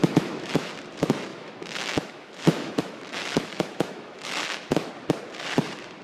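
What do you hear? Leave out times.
Aerial fireworks going off in quick succession.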